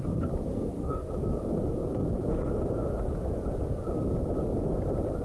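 Wind buffeting the bike-mounted camera's microphone, mixed with mountain-bike tyres rumbling over a loose gravel track on a descent. A faint steady whine sits above the rough noise.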